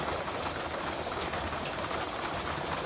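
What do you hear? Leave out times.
Heavy hailstorm: a loud, dense clatter of hailstones pelting the ground and nearby surfaces, full of sharp individual impacts over a continuous roar.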